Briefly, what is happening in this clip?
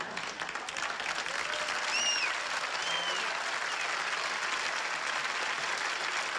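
Studio audience applauding, a dense burst of clapping that starts abruptly and carries on steadily.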